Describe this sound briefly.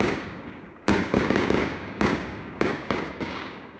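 Fireworks display: aerial shells bursting in an irregular series of sharp bangs, each trailing off in a rolling echo.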